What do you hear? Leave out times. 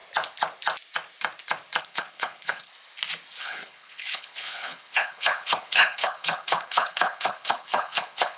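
Kitchen food-preparation sounds.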